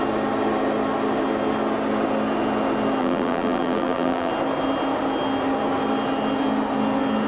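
Steady, loud whirring hum of a powered-up 1984 Niigata HN50A CNC horizontal machining center idling: its hydraulic unit and auxiliary motors running without change.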